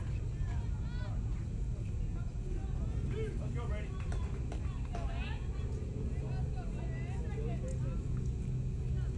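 Indistinct voices of spectators and players chattering and calling out, none of it clear speech, over a steady low rumble.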